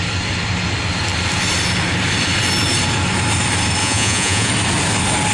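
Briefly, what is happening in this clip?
CSX diesel freight locomotives passing close by on a curve, engines running with a steady low drone that grows a little louder as they come near, with wheel squeal from the curved track.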